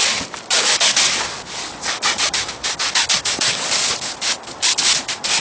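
Broom sweeping wet snow off a trampoline mat: quick, repeated scraping strokes of the bristles, about three a second.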